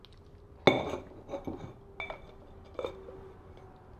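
Light clinks and knocks of hard parts being handled as a drill motor is pushed into the back of a tube housing and the tube is slid over the coupling. The sharpest knock comes about a second in, with a few lighter clicks after it.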